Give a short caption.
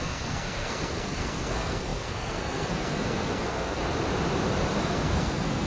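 Heavy storm surf breaking on the shore and washing up over the seafront walkway, a steady dense roar, with wind buffeting the microphone.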